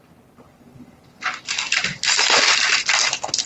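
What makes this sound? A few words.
trading cards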